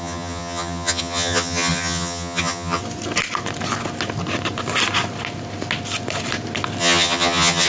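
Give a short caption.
Paper towel crinkling and crackling as fingers shift it under a pair of mating Japanese rhinoceros beetles.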